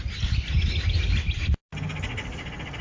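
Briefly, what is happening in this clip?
Small birds chirping here and there over irregular low rumbling bursts on the microphone.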